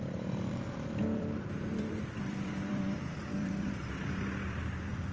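Motorcycle engine running at a steady low pitch while riding slowly in traffic, with wind rumbling over the microphone.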